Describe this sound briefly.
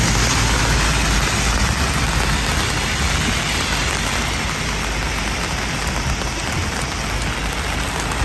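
Steady rain falling.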